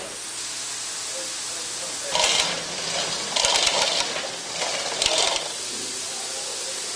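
Three short bursts of rapid mechanical ratcheting clicks, the middle one the longest, over a steady hiss.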